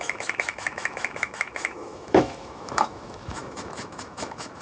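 A small brush scrubbed quickly back and forth over the metal legs of a DIP chip, a scratchy rhythm of about ten strokes a second, to clean green corrosion off them. A single sharp tap stands out about two seconds in.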